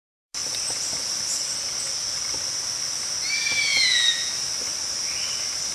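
A steady high-pitched drone of insects, like crickets. About three seconds in, a single long, falling scream of a bird of prey cuts through, with a fainter short call a little later.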